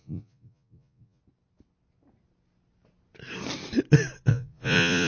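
A man bursts into hard, breathy laughter a little over halfway in, in several loud gusts.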